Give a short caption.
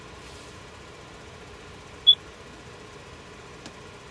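Steady hum of an idling car engine.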